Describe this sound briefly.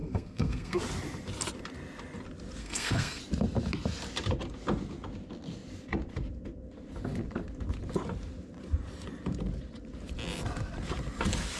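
Handling noise of fingers and a screwdriver working at a plastic Romex cable connector in a dishwasher's sheet-metal junction-box bracket.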